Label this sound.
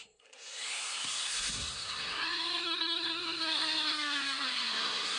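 power tool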